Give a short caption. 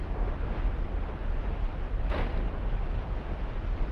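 Nyiragongo's lava lake churning and surging: a steady low rumble, broken by a few short bursts as the surface tears open and throws out spatter.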